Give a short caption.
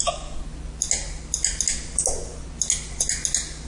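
Computer mouse buttons clicking repeatedly at an irregular pace, often two or three clicks close together, over a faint steady electrical hum.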